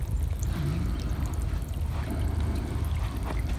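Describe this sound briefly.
Small garden fountain's water trickling and splashing onto pebbles, faint over a steady low rumble.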